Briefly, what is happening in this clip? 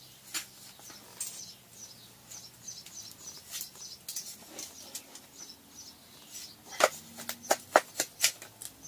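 A hand trowel scooping a sandy potting mix into a pot.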